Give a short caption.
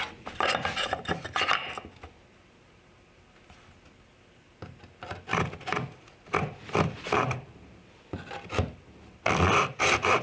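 Brass-backed backsaw cutting across a thin rabbeted wooden strip on a bench hook: quick back-and-forth strokes in four spells.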